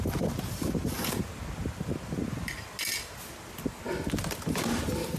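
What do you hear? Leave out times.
Cardboard shipping box being opened by hand: rustling and scraping of the cardboard, with a few sharp crackles and knocks as the taped flaps come open.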